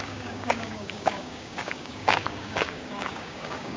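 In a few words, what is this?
footsteps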